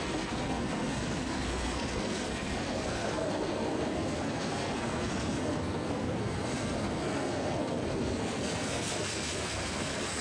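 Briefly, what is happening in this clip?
Freight cars of a long mixed freight train rolling past close by: a loud, steady clatter of steel wheels on the rails.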